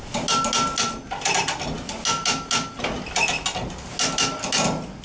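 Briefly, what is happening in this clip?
Manual chain hoist clicking in quick bursts as its chain is pulled hand over hand, with the links clinking, lifting a Scout II body off its frame.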